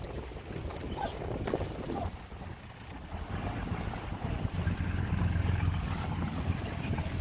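Fishing boat's engine running, with wind buffeting the microphone: a steady low rumble that swells about halfway through and falls away near the end.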